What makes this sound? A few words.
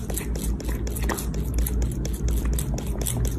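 clicking object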